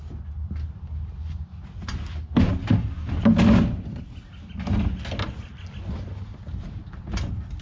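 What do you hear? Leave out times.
Hollow knocks and thuds of plastic tubs being lifted, handled and set down on a wire-mesh cart and against wooden compost bins, with a few loud bangs in pairs and lighter clatter between them.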